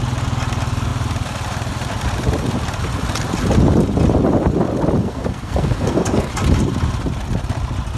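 Honda ATV engine running at low, steady speed, then louder and uneven from about halfway through as the quad rides over rough, snowy ground.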